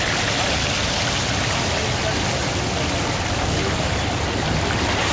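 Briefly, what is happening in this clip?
Battered meat pieces deep-frying in a large wok of hot oil, the oil sizzling and bubbling steadily.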